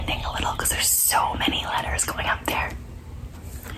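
A woman whispering softly, breathy and without voice, with a sharp hiss about a second in.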